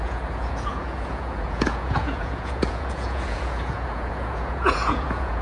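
A few sharp knocks from tennis balls being struck and bouncing on the court, about one and a half to two and a half seconds in, then a brief louder noise about four and a half seconds in, over a steady low hum.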